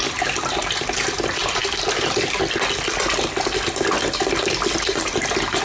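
Vinegar being poured into a sink drain on top of baking soda: a steady, splashing pour of liquid.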